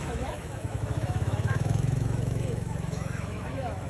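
A vehicle engine running close by with a steady low pulsing that swells loudest around the middle, under people's voices.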